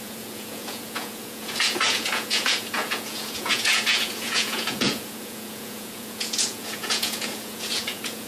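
Bengal cat rolling about on the wooden top of a cabinet: scattered scrapes and scuffs of claws and body on the wood, with one sharp thump about halfway through.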